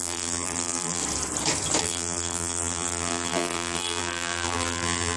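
Chicken curry simmering in a nonstick pan, a steady bubbling sizzle, while a spatula stirs the pieces with a few light scrapes and knocks against the pan.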